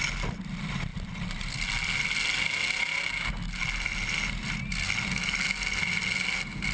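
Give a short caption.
Demolition derby car's engine running loud from inside its gutted cabin, its pitch rising and falling as the driver revs it, with a few sharp knocks from the car's body along the way.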